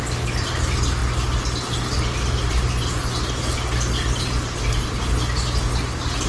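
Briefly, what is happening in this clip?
Aquarium filter running: water trickling and bubbles popping at the surface in many small ticks, over a steady low hum.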